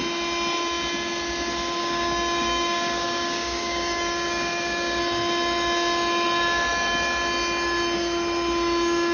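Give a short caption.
Handheld cordless car vacuum cleaner running, a steady whine from its motor over rushing air as it sucks up scraps of paper.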